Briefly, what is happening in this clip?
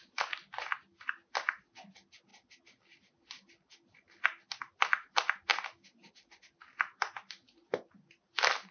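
Nike Vapor Grip 3 goalkeeper gloves being handled: the latex foam palm and fingers are bent, pinched and rubbed, giving an irregular string of short rustles, scrapes and sticky clicks.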